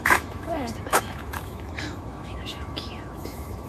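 Soft whispering and hushed voices, with a few brief sharp clicks in the first two seconds over a steady low background.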